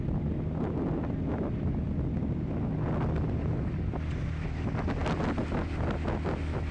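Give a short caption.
Small motorboat running at speed: a steady engine drone with water rushing past the hull, and wind buffeting the microphone in gusts.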